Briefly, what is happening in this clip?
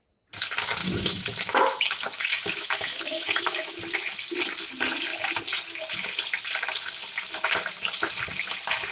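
Tempering for coconut chutney: hot oil sizzling in a steel kadai, with mustard seeds crackling and popping among curry leaves.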